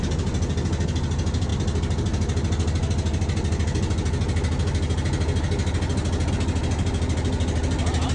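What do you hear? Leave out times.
Engine of a small wooden fishing boat running steadily under way, a low throb with a fast even beat.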